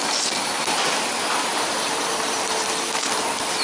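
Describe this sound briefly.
Rustling and crackling handling noise close to the microphone.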